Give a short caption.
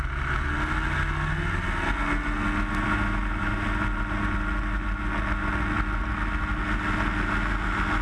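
Minimax light aircraft's engine and propeller running at high power.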